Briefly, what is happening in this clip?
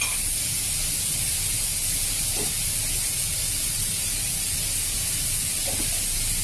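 Cauliflower stir-frying in a non-stick frying pan: a steady high sizzle.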